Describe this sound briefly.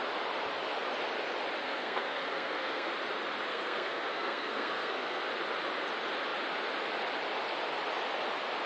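The Khosta River, a mountain river, rushing over stones in a steady, even roar of water.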